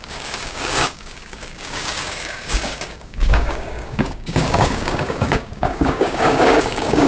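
Plastic packaging crinkling and rustling as a hair dryer and its diffuser are pulled from a cardboard box. About three seconds in comes a louder thump, the plastic diffuser head falling to the floor.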